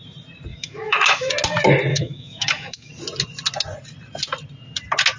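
Socket ratchet with an extension clicking and clanking in short irregular runs against metal, while the thermostat housing bolts are worked loose to drain the engine coolant.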